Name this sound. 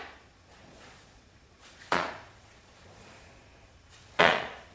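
footstep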